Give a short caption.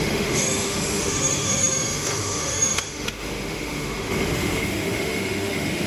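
Pinliang MJ45B sliding table panel saw running steadily, its circular blade cutting board panels as they are pushed through on the sliding table. The tone and level shift abruptly several times.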